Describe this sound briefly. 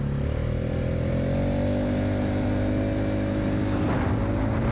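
Polaris Sportsman ATV engine running while riding, its pitch rising and falling as the throttle opens and closes.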